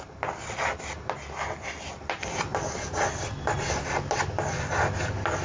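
Chalk writing on a chalkboard: scratchy strokes with repeated sharp taps as the chalk meets the board.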